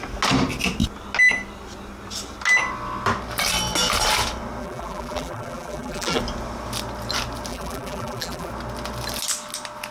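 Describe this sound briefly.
Kitchen preparation sounds.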